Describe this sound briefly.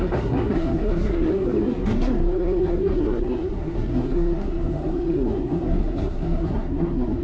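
R142A subway car with its air-conditioning off, its traction motors giving a steady whine under a rolling rumble.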